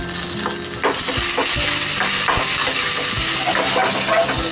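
Tempering spices (mustard seeds, urad dal, dried red chillies, cumin, curry leaves and asafoetida) sizzling in hot sesame oil in a small kadai while a spatula stirs them, with scattered sharp clicks. The sizzle grows louder about a second in.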